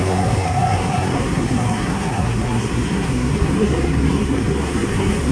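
Steady road traffic noise from passing cars and motorcycles, an even low rumble without distinct events.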